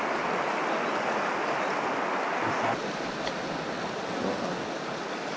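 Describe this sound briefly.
Steady rush of river water running over shallow rapids.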